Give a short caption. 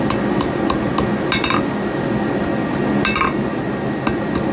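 Hand hammer striking hot iron on an anvil.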